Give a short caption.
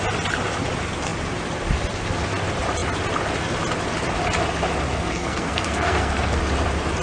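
Steady hiss of rain falling.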